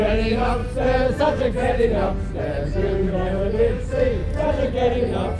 Goring Lock, Goring, Reading, UK - The Kennet Morris Men dancing at the lock
The Kennet Morris Men performing at Goring Lock.
1 May 2017, ~11:00